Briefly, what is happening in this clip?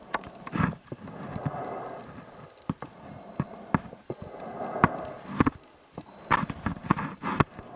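Scuba diver breathing through a regulator underwater.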